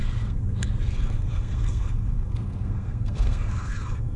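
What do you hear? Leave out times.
Handling and water noise aboard a kayak.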